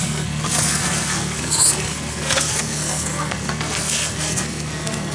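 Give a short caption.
Honda CRF dirt bike's single-cylinder four-stroke engine idling steadily while the bike lies on its side.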